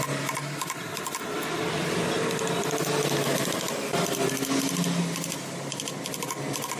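Rapid bursts of light clicking or tapping, several runs in a row, over a low steady hum.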